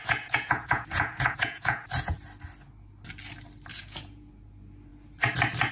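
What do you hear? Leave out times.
Chef's knife chopping an onion on a wooden cutting board.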